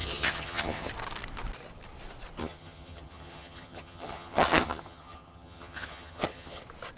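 A small cardboard box and plastic packaging being handled and opened by hand: rustling and crinkling broken by scattered sharp clicks, the sharpest about four and a half seconds in.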